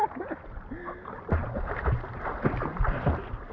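Stand-up paddleboard paddle working through lake water: a run of splashes and gurgles, thickest in the second half.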